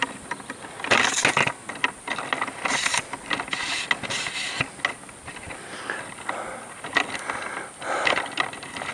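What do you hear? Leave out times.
Handling noise from a camera being panned on its tripod: irregular clicks, scrapes and rustles.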